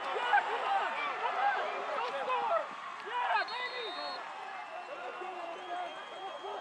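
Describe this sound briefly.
Football crowd in the stands: many voices shouting and calling out together.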